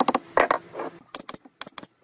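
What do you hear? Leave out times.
A wooden mallet knocking wooden cylinders down into a glued table-top frame: a long series of sharp wooden knocks, some coming in quick runs.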